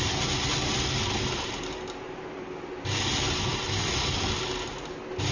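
Sewing machine running a line of topstitching along a fabric sleeve, going in spurts with short pauses between them.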